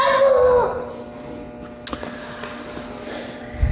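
A short, high voice sound with a slight fall in pitch, lasting under a second, followed by a single sharp click about halfway through and a soft low thud near the end.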